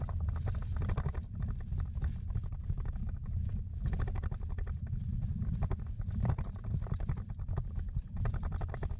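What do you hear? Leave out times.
A vehicle driven fast over a rough, rocky dirt road, heard from inside the cabin: a steady low rumble of engine and tyres, with frequent knocks and rattles as it jolts over stones and ruts.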